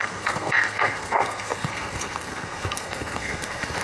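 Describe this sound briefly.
A horse (an Appaloosa–Percheron cross mare) loping under a rider on sand footing.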